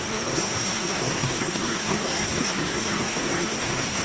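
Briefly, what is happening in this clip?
Jungle ambience recording: the steady rush of small rapids under a continuous high insect drone.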